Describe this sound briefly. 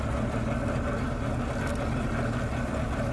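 Mercury 75 outboard motor running steadily as the boat cruises, with water rushing along the hull.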